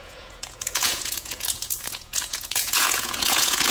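Foil wrapper of a Yu-Gi-Oh booster pack crinkling and tearing as it is pulled open by hand, in irregular crackles that start about a second in and grow busier near the end.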